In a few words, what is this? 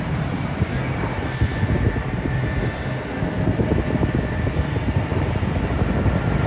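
jet aircraft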